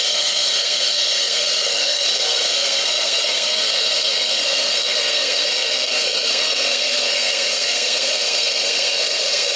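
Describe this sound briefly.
Husqvarna electric cut-off saw with a diamond blade running steadily while cutting into a concrete slab, a constant high whine over a grinding noise.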